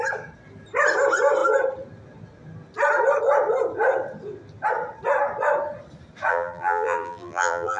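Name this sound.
dog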